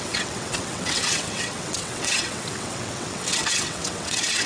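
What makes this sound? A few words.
handling objects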